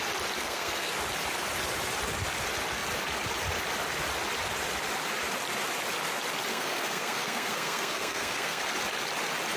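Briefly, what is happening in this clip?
Shallow mountain stream flowing over rocks: a steady rushing of water that holds even throughout.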